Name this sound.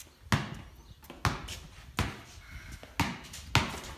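basketball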